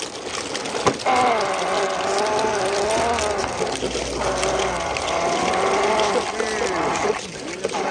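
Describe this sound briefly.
A person's voice droning in long, wavering tones with no words, imitating a truck engine.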